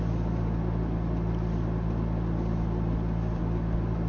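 Steady electrical hum with several even overtones over a constant background hiss, with a few faint, short high hisses.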